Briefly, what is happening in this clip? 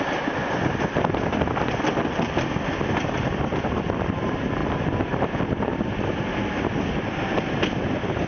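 Tatra T3 tram running along its line: a steady rumble and rattle of the car, with wheels clicking now and then over rail joints.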